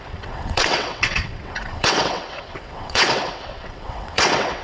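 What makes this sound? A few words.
pistol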